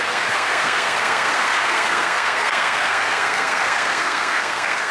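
Audience applauding, a steady even patter of many hands clapping, in response to a live software demo that has just worked.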